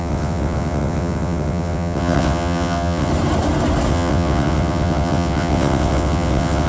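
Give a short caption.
Fendt Vario 828 tractor engine and Lockwood potato harvester running steadily under load while digging potatoes: a low, even engine drone with machinery noise.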